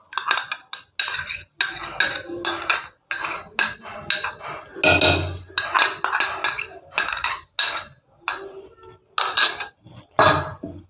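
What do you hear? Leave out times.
Silicone spatula scraping and tapping mango puree out of a container into a glass bowl.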